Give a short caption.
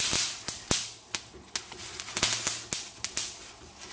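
Red-hot metal ball pressed against a watermelon's rind.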